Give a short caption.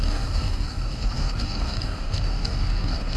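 Motorcycle engine running as the bike rides between lanes of slow freeway traffic, its pitch rising and falling a little with the throttle, under a steady rumble of wind on the microphone.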